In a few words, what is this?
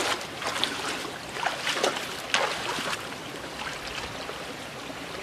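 rustling grass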